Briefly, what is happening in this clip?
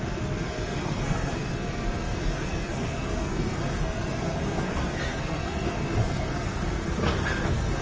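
Korail series 3000 electric subway train running at speed, heard from inside the car: a steady low rumble of wheels and running gear with a faint steady whine, and scattered sharp clacks from the track.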